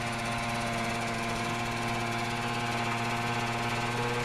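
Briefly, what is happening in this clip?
Yamaha V80 with an F1ZR two-stroke single-cylinder engine running through a debaffled (bedel) exhaust.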